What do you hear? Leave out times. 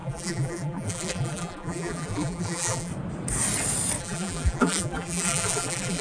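Handling noise of plastic model-kit sprues being turned in the hands.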